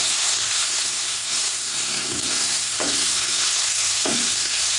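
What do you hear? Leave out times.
Drumstick leaves and chopped onion sizzling in oil in a non-stick kadai. A steady sizzle, with a spatula scraping and knocking against the pan several times as the greens are stirred.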